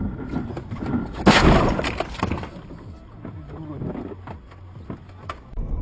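Car collision: a loud crash about one and a half seconds in, with glass breaking, followed by a few sharp knocks and rattles.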